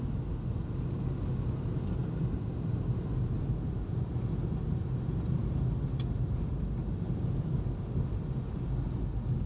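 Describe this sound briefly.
Steady low rumble of a car's engine and tyres on a snow-covered road, heard from inside the moving car's cabin.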